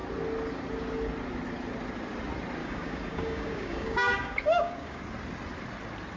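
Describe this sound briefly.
Town-centre street traffic: cars running past with a low engine rumble now and then.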